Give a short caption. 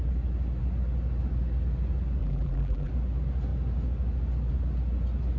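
Inside a CTA 5000-series rapid-transit railcar running steadily at speed: a loud, even low rumble of the train on the rails, with a few faint clicks now and then.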